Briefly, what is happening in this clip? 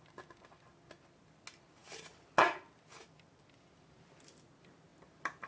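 Metal drill-stand parts, bolts and washers clinking and clanking as they are handled and set down on a concrete floor: irregular sharp knocks, some ringing briefly.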